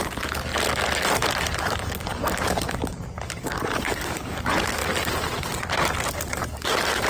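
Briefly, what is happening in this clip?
Clear plastic packaging bag crinkling and rustling in irregular bursts as a folded camping chair in its fabric carry pouch is pulled out of it.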